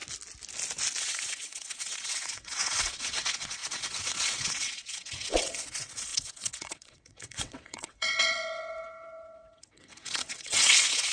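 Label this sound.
candy wrapper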